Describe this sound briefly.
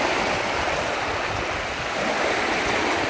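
Small waves lapping and washing onto a pebble lakeshore in a steady wind.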